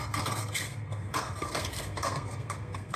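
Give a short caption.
Cut shallots and raw green mango pieces dropped by hand into a small stainless-steel bowl.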